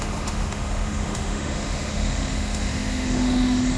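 Steady mechanical hum and hiss, with a few faint clicks and a low steady tone that swells near the end.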